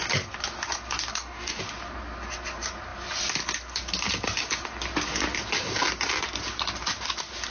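Scissors cutting through a plastic mailer bag: a quick, irregular run of crisp snips and crackles of the plastic.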